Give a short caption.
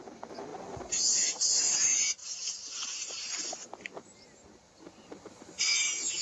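Noisy, crackly recording of a dark room with short breathy, cough-like sounds and spells of loud high hiss, which the captions present as spirit voices saying 'Hey', 'Hun it's vee' and 'Strangle'.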